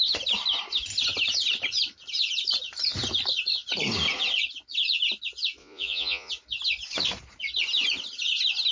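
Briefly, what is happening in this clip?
Young chicks peeping rapidly and constantly, many high-pitched peeps overlapping.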